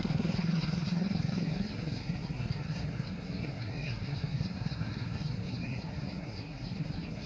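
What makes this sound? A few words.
engine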